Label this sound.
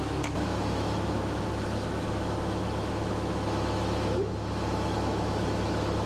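forklift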